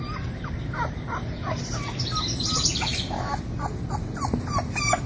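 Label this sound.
puppy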